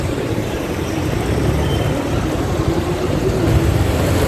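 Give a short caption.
Busy city street ambience: a steady low rumble with the faint voices of a crowd of passers-by.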